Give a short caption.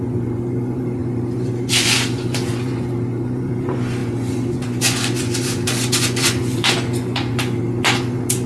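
Oil-paint brush working on a painting panel.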